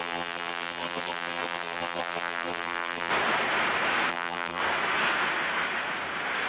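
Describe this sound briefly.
Freight wagons of a long train rolling past.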